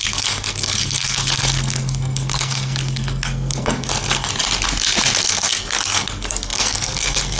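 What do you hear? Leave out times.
Plastic biscuit wrapper crinkling and crackling as hands tear it open and pull at it, a dense run of rapid crackles.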